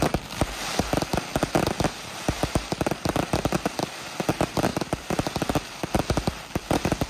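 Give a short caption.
Fireworks battery firing a loud burst.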